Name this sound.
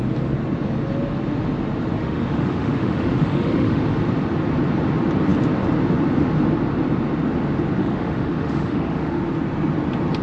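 car road noise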